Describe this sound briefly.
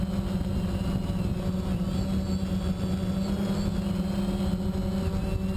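Phantom quadcopter's electric motors and propellers humming steadily in flight, recorded by the action camera mounted on the drone.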